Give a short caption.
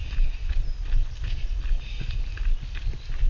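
A runner's footfalls beating along a trail path at a running pace, under heavy low wind rumble and handling noise on a hand-held action camera's microphone.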